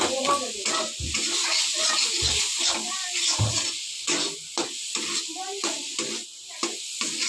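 A metal spatula scrapes and clicks against a kadhai as grated fresh coconut is stir-fried in ghee, with a sizzle underneath and a few dull knocks of the spatula on the pan. The coconut is being roasted until its moisture cooks off.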